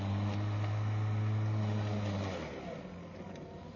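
Stihl battery-powered push mower humming steadily as its motor and blade work through thick, heavy grass on a nearly flat battery; the hum cuts out about two-thirds of the way through, leaving a weaker, rougher sound.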